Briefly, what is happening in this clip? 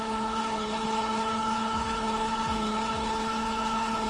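Electric drill spinning a stone cylinder hone inside a drum-brake wheel cylinder, its motor giving a steady whine.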